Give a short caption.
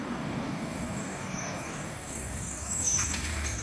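Automated side-loader garbage truck working a curbside pickup: the diesel engine running steadily, the hydraulic arm whining up and down as it grabs a cart, and clanks and bangs as the cart is dumped into the hopper. Air brakes hiss as the truck stops and pulls away.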